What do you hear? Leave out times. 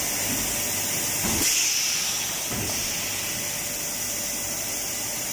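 MP80D three-layer, three-head extrusion blow molding machine running with a steady mechanical hum.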